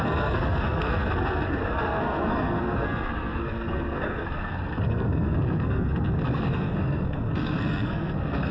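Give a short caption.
Battle din on an old film soundtrack.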